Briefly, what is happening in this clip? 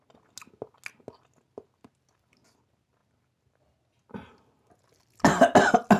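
Close-miked, wet chewing and smacking as a man eats rice and curry by hand.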